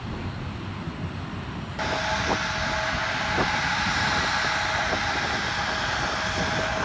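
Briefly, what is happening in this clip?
Wind and a distant airport rumble.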